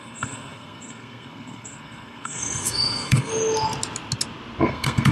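Computer keyboard and mouse clicks. One sharp click comes a little past halfway, then a quick run of key taps near the end as a short command is typed.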